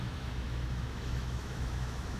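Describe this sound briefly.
Speedboat engine running at speed with a steady hum, under the rush of water and wind across the hull and microphone.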